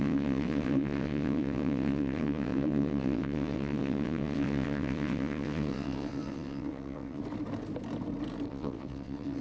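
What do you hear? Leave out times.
Canyon Lux Trail mountain bike rolling along a gravel path: a steady rumble of tyres on gravel and wind on the onboard microphone.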